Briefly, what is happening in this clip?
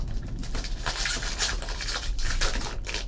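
Foil wrapper of a 2014 Bowman Draft baseball card pack crinkling and tearing as it is ripped open, a dense run of crackles and rips.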